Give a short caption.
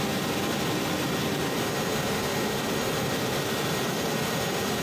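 Turbine of an AH-64D Apache Longbow running steadily: a loud rushing whine with several fixed high-pitched tones.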